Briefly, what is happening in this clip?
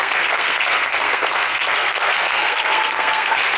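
Theatre audience applauding steadily.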